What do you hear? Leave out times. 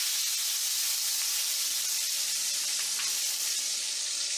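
Pork chop sizzling as it fries in hot fat in a small skillet.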